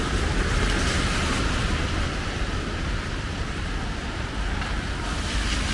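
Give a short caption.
Rain falling on a city street while cars pass on the wet road, their tyre hiss swelling and fading several times over a constant low rumble.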